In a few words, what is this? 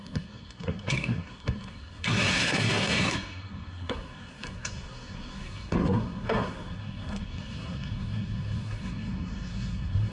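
cordless drill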